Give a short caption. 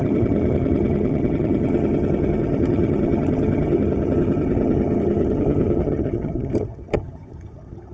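Mercury outboard motor idling steadily.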